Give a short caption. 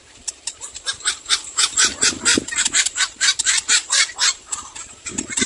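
Black-crowned night heron chicks at the nest giving rapid ticking begging calls.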